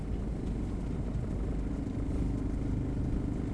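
Low, steady outdoor rumble with a distant motorbike engine running. A faint steady hum joins about halfway through.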